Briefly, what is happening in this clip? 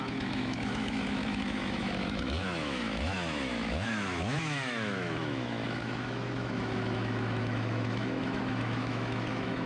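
Stihl 661 C two-stroke chainsaw bucking logs, running at high revs through a cut, its pitch dipping sharply several times as it bogs in the wood.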